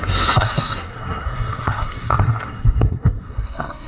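Underwater sound of scuba diving: a hiss of breath through a regulator about a third of a second in, then a softer one, with low bubbling rumbles and a few sharp clicks from the water and the camera housing.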